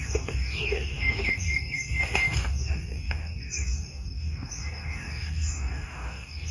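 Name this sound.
chirping ambience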